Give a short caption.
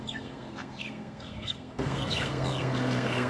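Bird calls over road noise. First come a few whistled notes from an Oriental magpie-robin.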